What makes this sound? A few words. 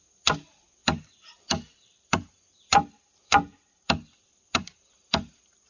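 wood chopping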